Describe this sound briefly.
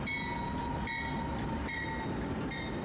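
Norfolk Southern freight locomotive's horn sounding the grade-crossing pattern.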